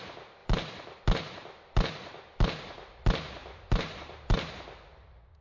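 Eight gunshots from a SIG Sauer P320 in a Flux Raider PDW chassis, fired at an even pace about two-thirds of a second apart in a slow-fire drill. Each shot has a short echo trailing off, and the last one, a little under four and a half seconds in, fades away.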